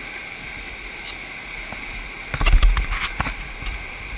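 Whitewater rushing past a kayak, heard from a camera on the boat, with a burst of splashes and knocks against the boat and camera about two seconds in and a few more sharp knocks near the end.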